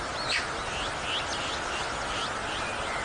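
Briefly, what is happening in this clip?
Wild birds calling.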